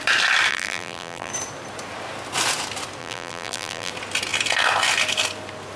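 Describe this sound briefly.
A plastic bag crinkling as macaron halves are taken out, and the macarons being crushed by hand into small porcelain cups. Three short bursts of rustling and crackling.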